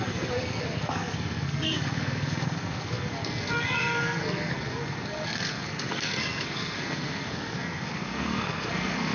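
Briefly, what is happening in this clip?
Busy street ambience: steady traffic noise with indistinct voices of passers-by and a few short pitched calls.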